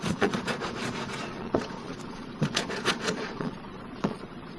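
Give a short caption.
Plastic cling film crinkling and rustling as hands wrap and press a rice-and-nori roll, with scattered small clicks and taps, over a steady low hum.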